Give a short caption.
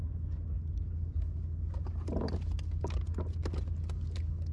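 A steady low rumble.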